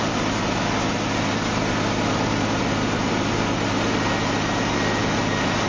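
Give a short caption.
Ingersoll-Rand DM45 blast hole drill running steadily: its Cummins N14 diesel engine and air compressor make a loud, even noise over a steady low hum.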